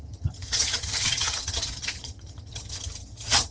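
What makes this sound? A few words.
card pack wrapper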